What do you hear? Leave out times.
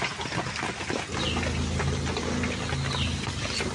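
Biscuits deep-frying in a steel wok of hot oil, crackling with many small pops, with a metal spatula clinking and scraping against the wok.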